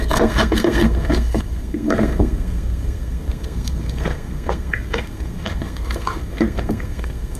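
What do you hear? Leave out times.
Spoon clinking and scraping in a glass mug as thick yogurt and granola are stirred, with scattered sharp clinks of glass and cutlery.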